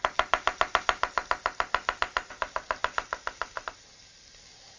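Kitchen knife chopping garlic cloves on a wooden cutting board: quick, even strokes at about seven a second, stopping about four seconds in.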